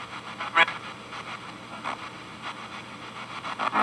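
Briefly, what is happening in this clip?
P-SB7T spirit box sweeping the FM band, played through a noise-gate pedal into a small Esteban G-10 guitar amp.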